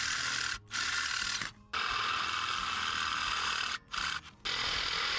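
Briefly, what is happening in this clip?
Cordless drill with a 5/16-inch bit boring through the metal rail of a Chevy Astro van seat track, opening up the old rivet holes. The bit grinds through the metal in several long runs with brief stops between them.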